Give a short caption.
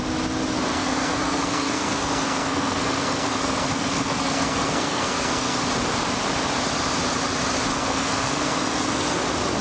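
Tricopter's electric motors and propellers buzzing at a steady pitch, heard from the onboard camera.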